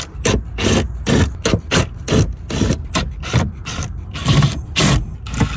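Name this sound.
cordless driver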